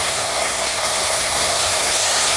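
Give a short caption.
Marinated whole pearl spot fish (karimeen) sizzling steadily in hot oil in a nonstick wok while they are shallow-fried. A wooden spatula and a steel spoon scrape and knock against the pan a few times as the fish are turned over to brown the other side.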